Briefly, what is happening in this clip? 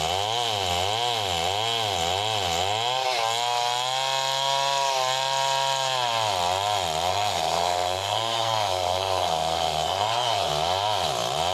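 Two-stroke chainsaw cutting lengthwise along a squared log, running loud and continuous. Its engine pitch wavers up and down over and over as the bar works in the cut.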